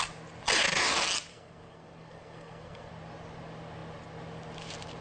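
Masking tape pulled off the roll: a short tug, then a longer tearing rip of about two-thirds of a second, and a fainter pull near the end, over a steady low hum.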